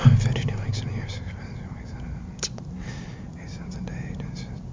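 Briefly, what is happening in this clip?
A man whispering unintelligibly to himself between breaths.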